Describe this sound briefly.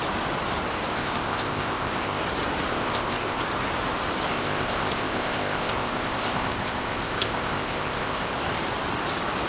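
Steady rain-like hiss with scattered faint ticks.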